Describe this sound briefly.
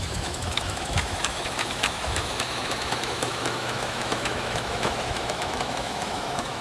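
Small live-steam garden-railway locomotive hauling a train of wagons past.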